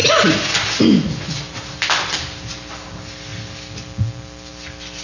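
Sheets of paper being handled, with a few sharp light taps about two seconds in and a soft knock on the desk near the end, over a faint steady electrical hum.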